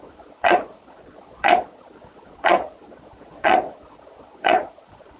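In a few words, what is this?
clock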